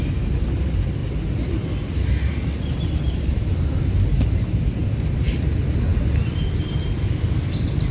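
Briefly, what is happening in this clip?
Outdoor ambience: a steady low rumble with birds chirping now and then over it.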